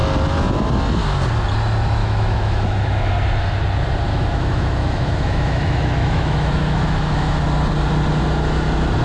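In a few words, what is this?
motorcycle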